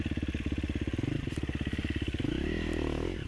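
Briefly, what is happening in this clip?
Husqvarna FC350 dirt bike's four-stroke single-cylinder engine running under way, its revs rising and falling unevenly with the throttle. Scattered clattering comes from the bike over rough ground.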